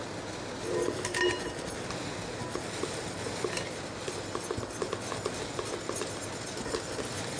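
Metal balloon whisk gently stirring egg whites and sugar in a glass bowl over a bain-marie as they heat for a Swiss meringue. The wires make light, scattered clicks against the glass, with one louder ringing clink about one and a half seconds in.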